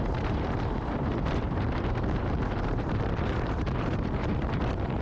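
Steady wind noise buffeting the microphone of a motorcycle riding at road speed, with the bike's running and road noise underneath.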